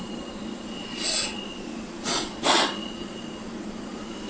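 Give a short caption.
Cardboard box and foam packing being handled as the box is opened.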